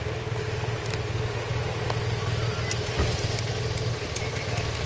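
A motorcycle engine running steadily, with road and wind noise and a few faint clicks.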